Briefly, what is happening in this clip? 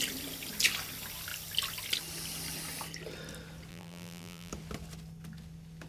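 Wall clock ticking steadily.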